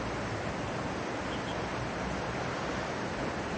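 Mountain stream water rushing steadily, an even hiss with no breaks.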